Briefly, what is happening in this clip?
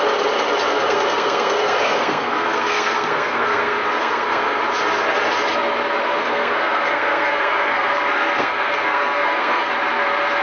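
Ridgid K-60 sectional sewer machine's electric motor running steadily, spinning 7/8-inch cable into a clogged drain, with scattered clicks and rattles from the cable.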